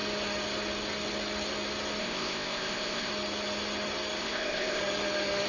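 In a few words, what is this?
electric motor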